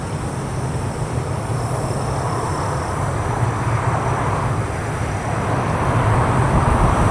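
Three XR class diesel-electric locomotives heading a freight train, running with a steady low engine drone that grows louder as they approach, most so near the end.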